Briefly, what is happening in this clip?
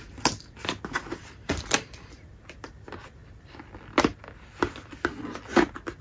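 Soft rustling and scattered light taps and clicks of a thin cardboard envelope being handled and pressed flat by hand, at irregular intervals.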